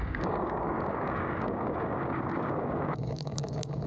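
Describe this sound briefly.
Electric Tesla Model 3 driving on rain-soaked pavement, heard from a camera mounted outside the car: a steady tyre hiss and road rumble with wind on the microphone.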